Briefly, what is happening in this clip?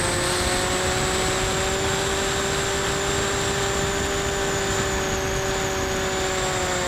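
Electric motor and pusher propeller of a Bixler 2 RC plane whining steadily from on board, over a rush of wind noise. The pitch drifts gently.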